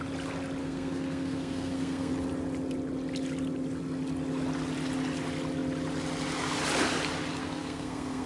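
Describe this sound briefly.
A steady, even engine drone, with small waves washing at the shoreline.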